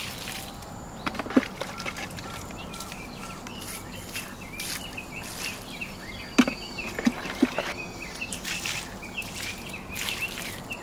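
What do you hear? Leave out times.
Outdoor ambience of birds chirping in short repeated calls, with a few sharp knocks or clicks now and then.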